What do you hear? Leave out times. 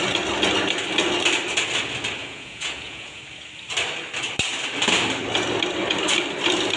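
Chain-link fence machine running, its motor-driven head twisting steel wire into a zigzag spiral with a dense, steady rattling clatter.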